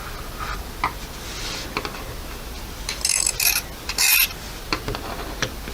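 Tiny miniature knife scraping across a tabletop in two short rasping scrapes a little past halfway, among faint taps and clicks of a small plastic cutting board being handled.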